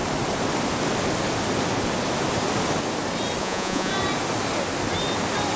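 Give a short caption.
Ocean surf breaking and washing in around beach rocks: a steady, loud rush of water.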